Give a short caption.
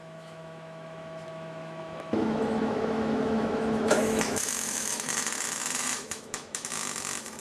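Electric arc welding on rusted steel body panels, heard as a harsh hiss.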